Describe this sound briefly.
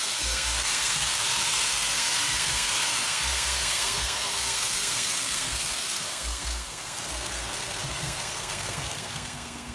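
Food sizzling in a hot frying pan with liqueur just added, a loud steady hiss of boiling liquid and steam.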